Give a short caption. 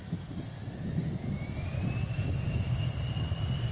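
A business jet's twin rear-mounted turbofan engines spool up for the takeoff roll.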